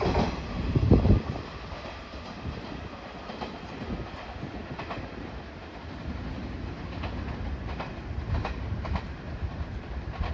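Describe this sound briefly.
A Nishitetsu 7000 and 6050 series six-car electric train pulls away, its motor whine rising in pitch as it gathers speed. Its wheels clatter over rail joints as the cars pass.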